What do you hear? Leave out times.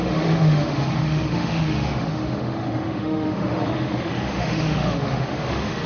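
Small-block modified dirt race cars running at speed, their small-block V8 engines loud and continuous. The engine note rises and falls over and over as the cars pass and throttle around the track.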